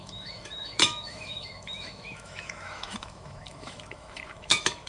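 A metal spoon clinking against a ceramic bowl of stew while someone eats: one sharp clink about a second in and several quick clinks near the end. Small birds chirp in the background.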